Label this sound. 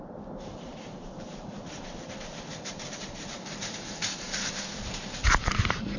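rustling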